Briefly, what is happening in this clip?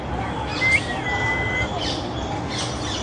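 Birds chirping: many short, quick high calls repeating throughout.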